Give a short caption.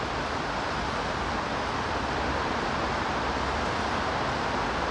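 Steady rain falling on wet paving, an even hiss that holds without a break, with a low rumble underneath.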